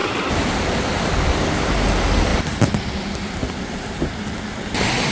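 Steady rushing of a forest creek. A low rumble runs under it in the first half, and two sharp clicks come about halfway.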